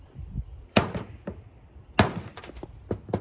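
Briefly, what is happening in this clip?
Hammer stone striking a chunk of quartz, rock on rock, to break shards off it: a dozen or so sharp knocks at an uneven pace.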